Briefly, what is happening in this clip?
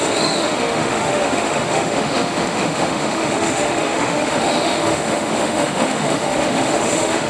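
A steady mechanical drone that holds at one level, with a few short high chirps scattered through it.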